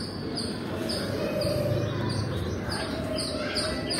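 A bird chirping over and over, a short high chirp about twice a second.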